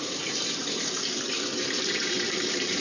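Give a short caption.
Samsung 7.5 kg top-load washing machine with water rushing steadily into its tub as it fills, under a faint steady hum.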